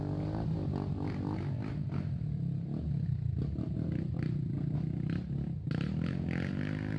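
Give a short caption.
Dirt bike engine running under throttle through deep mud, with scraping and clattering from the bike.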